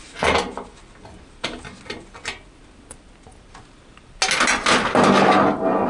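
A screwdriver turning a small screw out of an electric oven's metal control panel: a knock under half a second in and a few light ticks of the tip in the screw head, then a burst of metal-on-metal scraping and rattling about four seconds in, lasting over a second.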